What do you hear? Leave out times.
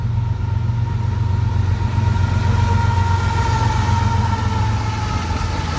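Several Union Pacific diesel locomotives approaching and passing close by: a steady low engine drone with a higher whine, growing louder, the whine dropping slightly in pitch as the lead units go past.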